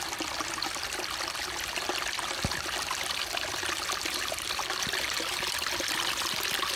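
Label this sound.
stream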